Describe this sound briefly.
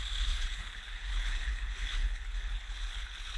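Wind buffeting the GoPro's microphone with a low rumble, over the rushing hiss of skis sliding on packed snow.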